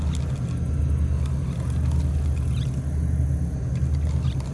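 Steady low engine drone of a towboat pushing barges on the river, running evenly throughout, with faint light ticks over it.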